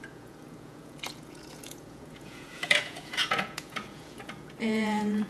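Light clatter of plastic measuring spoons and kitchen utensils being handled on a granite countertop: a single click, then a quick cluster of clicks and knocks a little past the middle.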